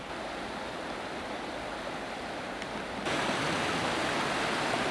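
Rushing mountain brook, a steady wash of water that gets clearly louder about three seconds in.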